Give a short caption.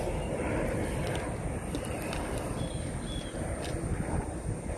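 Military helicopters flying overhead.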